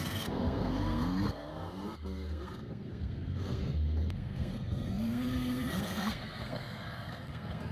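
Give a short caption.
Small motocross bike engine revving, its pitch climbing and falling again and again as the bike is ridden.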